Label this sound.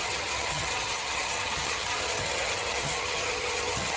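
sawmill machinery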